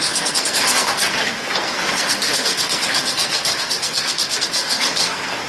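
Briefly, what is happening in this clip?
Sandpaper rubbed by hand over a small hammered copper pendant blank on a steel bench: a scratchy rasping in quick strokes.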